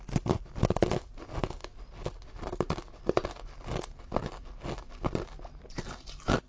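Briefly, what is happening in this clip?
Close-up biting and chewing of crunchy purple powdered ice: a continuous run of irregular, sharp crunches as mouthfuls of ice are broken between the teeth.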